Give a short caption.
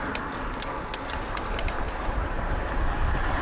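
Road traffic heard from a moving bicycle.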